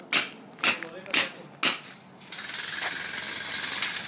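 Four sharp hammer blows about half a second apart, followed a little past halfway by a steady hiss.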